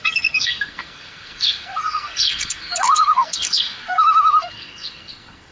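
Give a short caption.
Bird calls. A sharp call comes first.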